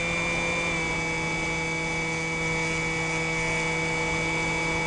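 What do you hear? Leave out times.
Electric RC plane's motor and propeller whining, heard from a camera on board.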